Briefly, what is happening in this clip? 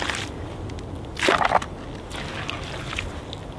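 Bare hands scraping and scooping loose, damp forest soil, with handfuls landing in a plastic bucket.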